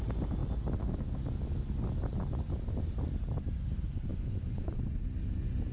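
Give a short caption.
BMW R1200GS boxer-twin engine running on a downhill mountain ride, heard under heavy wind buffeting on a helmet-mounted camera's microphone. The engine note rises and falls through the bends.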